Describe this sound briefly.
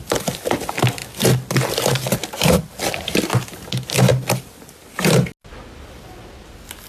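Hands squeezing and pressing slime, giving a dense run of small crackles and pops as trapped air bursts.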